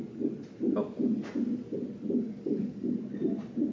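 Fetal heart monitor's Doppler speaker playing the unborn baby's heartbeat as a fast, even train of pulses. It is really loud, which is put down to the baby moving.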